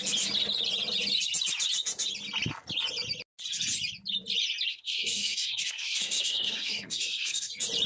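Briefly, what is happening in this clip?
Budgerigars chattering and warbling.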